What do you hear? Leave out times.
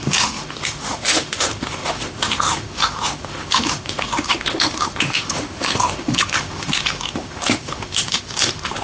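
Close-up chewing and crunching of crispy fried chicken feet and fried cheese-filled chili rolls, a dense run of sharp, irregular crackles and mouth clicks.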